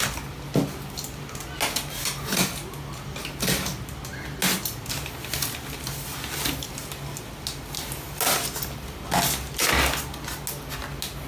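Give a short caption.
Expanded-polystyrene foam packaging being handled as the foam lid is worked off the inner tray: scattered sharp knocks and clicks of the foam pieces.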